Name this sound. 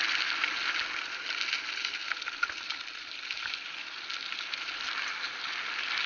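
bicycle tyres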